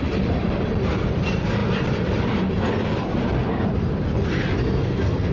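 Freight train cars rolling past at close range: a steady rumble of steel wheels on rail with clickety-clack as the wheels pass over rail joints.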